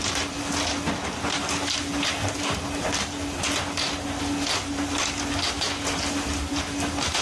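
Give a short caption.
Fish caught on poles slapping down onto a fishing boat's deck one after another at irregular intervals, over a steady hum from the boat and the constant hiss of water spray along the hull.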